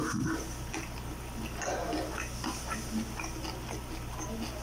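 A person chewing food with the mouth closed: faint, irregular wet clicks of the mouth, after a short low sound at the very start.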